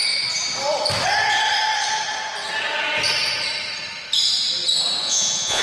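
A basketball bouncing on a gym floor, with sneakers squeaking on the court as players move, echoing in a large hall.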